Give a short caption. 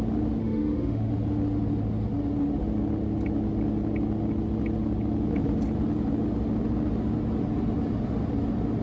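Suzuki Alto Van (HA36V) small three-cylinder engine droning steadily while cruising at expressway speed, heard from inside the cabin over a loud rumble of tyre and road noise. The engine pitch shifts slightly a few times.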